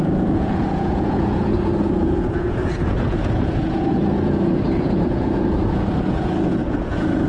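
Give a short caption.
Birel N35 rental go-kart's engine running hard through laps, heard from on board, its pitch rising and falling again and again as it speeds up and slows for corners, over a steady low rumble.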